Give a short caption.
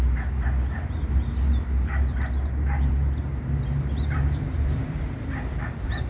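Outdoor background: a steady low rumble with many short, scattered animal calls, chirp-like and high-pitched, coming and going.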